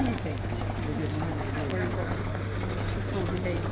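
Indistinct chatter from several people in the background over a steady low hum, with a few faint clicks.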